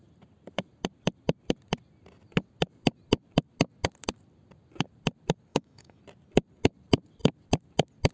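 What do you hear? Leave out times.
A metal tool tapping and chipping at rock.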